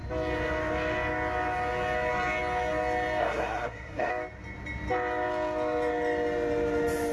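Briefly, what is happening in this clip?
GE Dash 8-40CM diesel locomotive's air horn sounding a loud chord in repeated long blasts with short breaks, warning at a grade crossing as the train approaches. Beneath it, the rumble of the engine and wheels grows as the locomotive comes close, and the horn's pitch drops slightly as it passes.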